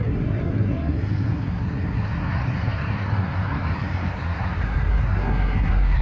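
Steady outdoor background noise: a low rumble with a hiss over it, swelling slightly about four and a half seconds in.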